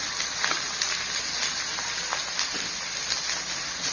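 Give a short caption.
Rice frying in a hot steel wok with soy sauce just poured over it: a steady sizzling hiss with scattered crackles and pops.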